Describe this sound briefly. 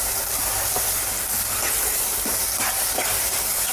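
Mashed potato frying in desi ghee in a non-stick pan, sizzling steadily, while a wooden spoon stirs sugar through it, with a few scattered knocks and scrapes of the spoon against the pan.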